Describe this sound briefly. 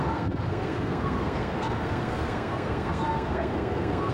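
Busy city street ambience: a steady wash of traffic and rail noise with passers-by's voices.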